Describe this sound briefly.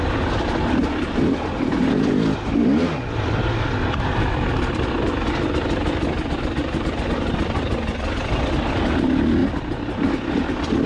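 Two-stroke engine of a 2021 KTM 300 XC TPI dirt bike, revving up and down over and over as it is ridden, over a steady rushing noise.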